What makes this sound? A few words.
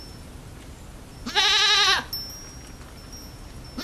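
goat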